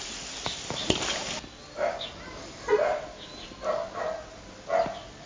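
Hot chili oil sizzling faintly in the dish, with a couple of sharp clicks, cuts off about one and a half seconds in. A dog then barks several short times.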